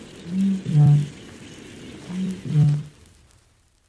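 Eurasian bittern booming: two deep calls about a second and a half apart, each a short note followed by a deeper, louder one. The sound fades away near the end.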